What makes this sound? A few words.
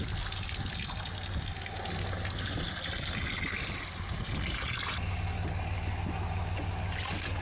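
water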